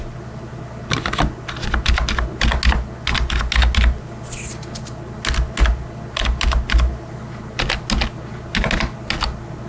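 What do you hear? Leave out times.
Fingertips tapping and pressing the keys of a backlit computer keyboard, in irregular runs of clicks with short pauses between them.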